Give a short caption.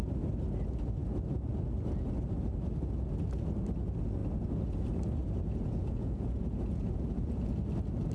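Jet airliner engines at takeoff thrust, heard inside the cabin over the wing as the plane accelerates down the runway and lifts off: a loud, steady low rumble.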